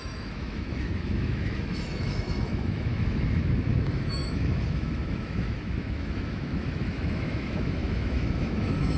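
Long Alaska Railroad freight train of container cars rolling past, the cars making a steady low rumble. A few brief, faint high wheel squeals come through: about one and a half seconds in, near the middle, and at the end.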